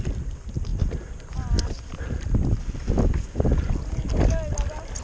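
Wind buffeting an action-camera microphone as an uneven, gusting rumble, with water washing around the rider at the surface.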